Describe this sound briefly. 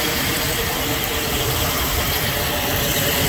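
Wind rumbling on the microphone and small bay waves lapping at the shoreline.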